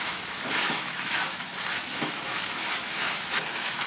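Vermicelli in sugar syrup sizzling in a nonstick pan as a spatula stirs and scrapes through it, with scraping strokes about twice a second over a steady sizzle; the mixture is being cooked down until it thickens.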